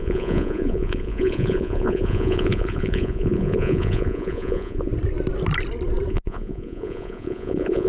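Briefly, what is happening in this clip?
Running water, steady and continuous, cut off briefly by a few sudden dropouts.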